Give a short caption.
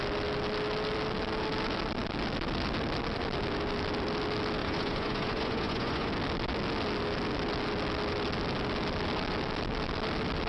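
Onboard sound of a Yamaha FZR400 race bike's inline-four engine held at high revs through a long corner, its pitch staying nearly steady with only small drifts, under heavy wind rush on the microphone.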